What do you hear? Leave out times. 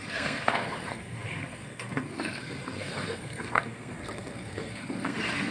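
Long metal ladle stirring thin dal in a large aluminium pot: irregular scraping strokes and clinks of metal on the pot's sides, with the liquid swishing.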